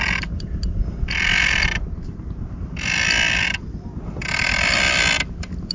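Fishing reel buzzing in four bursts of about half a second to a second each, a fast ratchet-like rasp, as line is worked against a big fish during the fight.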